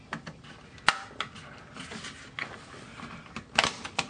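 Plastic thermostat cover being pried off its wall base with a screwdriver: a series of sharp plastic clicks and snaps, the loudest about a second in and another near the end.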